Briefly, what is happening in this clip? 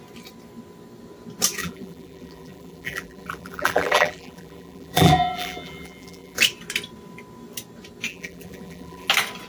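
Eggs cracked one at a time on the rim of a glass mixing bowl.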